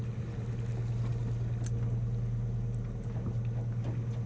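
A party fishing boat's engine running with a steady low hum, a few faint clicks on top.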